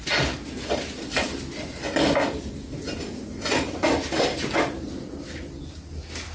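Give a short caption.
Scattered light metal clinks and knocks of a steel pry bar being worked against the cylinder head of a 1936 Dorman 2RB diesel, levering at a stuck-on head.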